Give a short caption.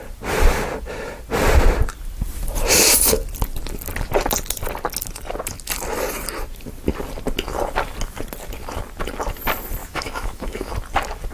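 Close-miked eating of jjapagetti black-bean sauce noodles.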